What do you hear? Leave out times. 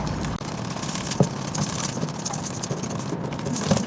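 Wire balloon whisk beating a thick cream cheese and butter mixture by hand in a stainless steel bowl: quick, irregular clicks and scrapes of the wires against the metal bowl.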